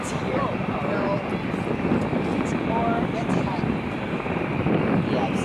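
Rolls-Royce Trent 700 jet engines of a taxiing Airbus A330-343 heard from afar as a steady rushing noise, with faint voices around the middle.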